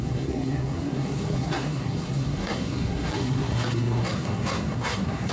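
Yanmar NS130 single-cylinder diesel engine running, with sharp cracks breaking in that come closer together near the end.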